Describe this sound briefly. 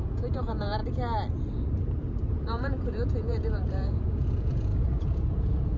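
People talking over a steady low rumble, like a vehicle in motion heard from inside.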